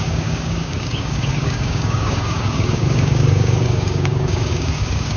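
Stick-welding arc from a Classic ZX7-200CL inverter welder burning a 2.5 mm electrode, crackling and hissing steadily, over a constant low hum.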